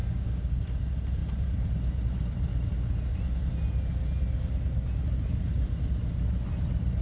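Touring motorcycle engine running steadily at low speed, a constant low rumble heard from on the bike.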